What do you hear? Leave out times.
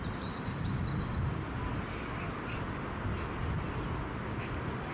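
Diesel freight locomotive engines making a steady low rumble, with birds chirping.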